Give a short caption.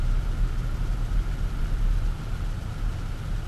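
Audi SQ7's 4.0 TDI twin-turbo V8 diesel heard from inside the cabin as a steady low drone under tyre and road noise, while the car cruises and slows gently.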